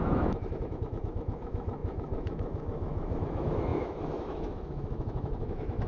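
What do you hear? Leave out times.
Motorcycle engine running under way with heavy wind rush on the camera microphone.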